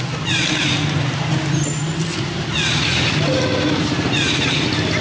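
Three bursts of high, squeaky chirping calls from an animal, over a steady low drone.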